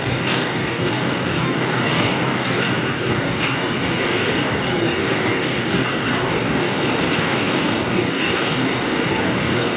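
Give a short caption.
Narrow-gauge freight train's tank wagons rolling past at close range: a steady rumble of steel wheels on rail with clicks over the rail joints.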